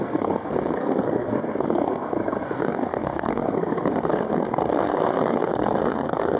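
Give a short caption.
Wind rushing and buffeting over the microphone of a vehicle moving at highway speed, mixed with road noise: a steady rush full of small crackles that swells and eases in gusts.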